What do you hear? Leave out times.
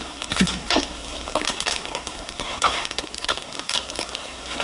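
Split-kindling wood fire catching inside a clay earthen oven, crackling with many sharp snaps and pops.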